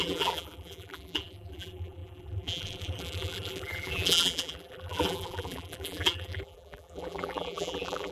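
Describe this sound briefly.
Curry cooking in a metal pot: a spoon or ladle stirring and scraping against the pot, with sizzling and bubbling, and small clicks and knocks throughout.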